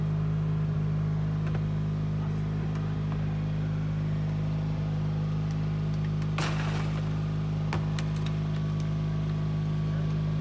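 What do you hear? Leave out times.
Steady engine drone of the power unit driving the hydraulic rescue tool.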